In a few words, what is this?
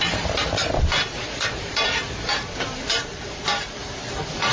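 spatula on griddle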